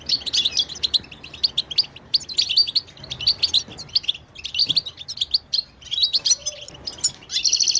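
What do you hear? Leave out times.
Several European goldfinches twittering and calling together: a dense stream of quick, high chirps and trills, with short lulls now and then.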